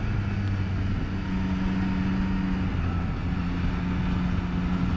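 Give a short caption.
Yamaha motorcycle engine accelerating up through the gears.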